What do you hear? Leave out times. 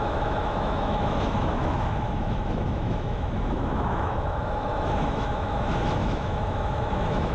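A car driving at road speed: a steady rumble of tyres, engine and wind, with a faint steady whine above it.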